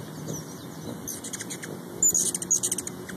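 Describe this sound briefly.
Hummingbirds at a feeder.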